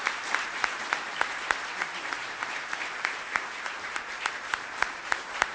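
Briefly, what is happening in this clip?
An audience applauding: dense, steady clapping.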